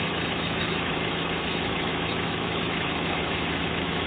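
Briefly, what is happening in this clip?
Engine of a truck-mounted hollow flight auger drill rig running steadily, at an even pitch and level.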